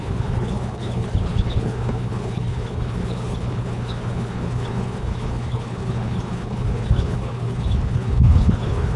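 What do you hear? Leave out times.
Honeybees buzzing as a faint, steady hum around a hive being inspected.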